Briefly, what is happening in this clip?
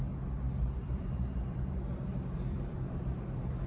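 Subway platform ambience: a steady low hum and rumble of a train approaching in the tunnel.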